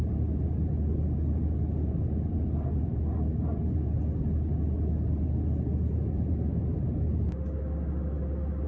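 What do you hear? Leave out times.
Airbus A321 cabin noise during the climb after takeoff: the steady roar of the jet engines and airflow, heard from a window seat.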